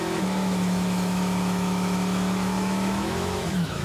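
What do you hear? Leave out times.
Two drag-racing cars idling with a deep rumble and blipping the throttle at the line.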